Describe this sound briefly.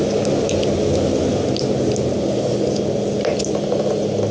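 Irregular light clicks and taps of plastic shotgun shell hulls and plastic wads being handled, set down and pushed into the hulls on a wooden table.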